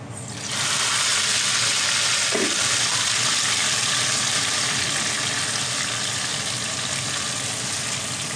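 Hot oil tempering (baghar) of browned onions, curry leaves, whole red chillies and cumin poured onto simmering kadhi. It sizzles loudly about half a second in, then slowly dies down.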